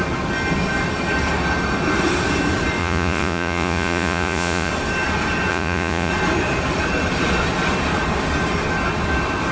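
Freight cars rolling past: a steady rumble of wheels on rail, with several steady high-pitched tones running over it.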